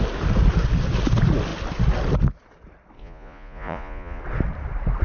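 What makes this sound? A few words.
river water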